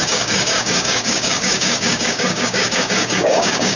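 Oil/wax colored pencil scribbling back and forth on paper, a soft scratchy rubbing in quick even strokes, about six a second, as a strip of red is laid down.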